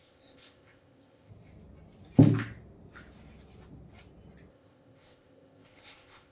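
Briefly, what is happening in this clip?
Unpacking a canvas board by hand: light rustling and clicking of its plastic wrapping being handled and cut with scissors.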